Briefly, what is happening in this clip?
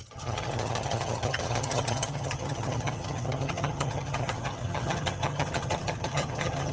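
Foil candy wrappers crinkling and a plastic tub being handled as chocolates are unwrapped.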